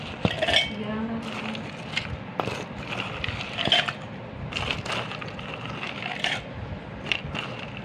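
Ice cubes being dropped in one or a few at a time, with about a dozen sharp clinks and knocks at irregular intervals.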